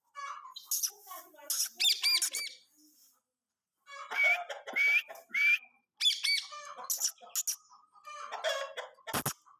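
Rose-ringed parakeet giving a run of short, shrill squawks and chattering calls. They pause for about a second partway through, then start again.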